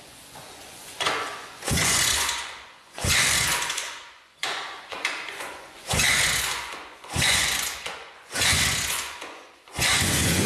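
The 1974 Honda CB360's parallel-twin engine being cranked over in a series of short starting attempts, each starting suddenly and fading, about one every second and a half. A longer, steadier attempt of about two seconds comes near the end.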